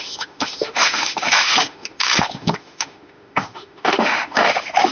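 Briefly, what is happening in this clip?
Foil trading-card pack wrappers being torn open and crinkled, in repeated bouts of crackling with short pauses between.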